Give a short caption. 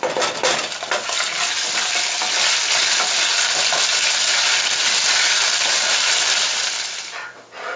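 Ginger garlic paste, chillies and spices frying in hot oil in a saucepan while being stirred with a wooden spatula. A few knocks and scrapes of the spatula come first.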